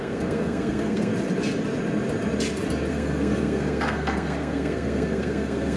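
A forge burner running with a steady rushing noise and low hum, while blacksmith's tongs are dipped and stirred in a bucket of water to cool them, with light splashing and a few metal clinks.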